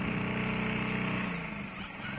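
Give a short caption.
A small boat's motor running steadily.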